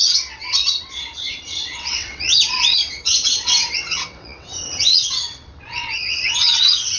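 Lorikeets chattering and screeching: shrill, overlapping calls from several birds in quick, continual bursts.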